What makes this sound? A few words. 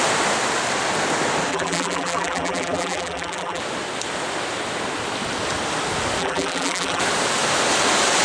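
ocean waves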